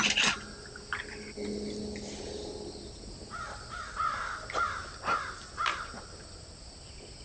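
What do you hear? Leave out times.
Crows cawing in repeated rough calls, with small birds chirping high above them. Several sharp clicks and knocks as an oil hurricane lantern is handled and lit.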